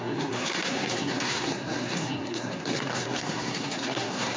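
A sheet of paper crinkling and tearing as a blue-and-gold macaw bites and shreds it. The crackles come in scattered, irregular snatches, most marked about a second in and near three seconds.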